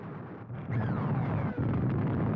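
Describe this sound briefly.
Machine-gun fire in long continuous bursts on an old film soundtrack, loudest in three stretches.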